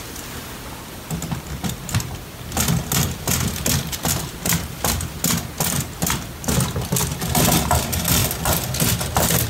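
Plastic LEGO walking linkage clicking and tapping as its legs step on a treadmill belt: a quick, irregular run of light clicks, about three a second, over a faint low hum. The clicking starts about two and a half seconds in and stops shortly before the end.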